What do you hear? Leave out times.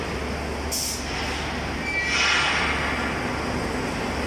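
Leaf-spring production line machinery running: a steady low hum.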